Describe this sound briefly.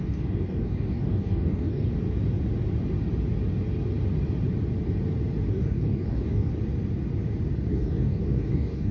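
Steady low rumble in the cabin of a Boeing 737-800 descending on approach: engine and airflow noise heard from a window seat over the wing, with a faint steady whine above it.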